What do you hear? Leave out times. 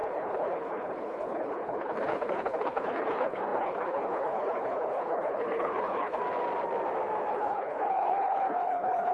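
Jet engine noise: a steady roar.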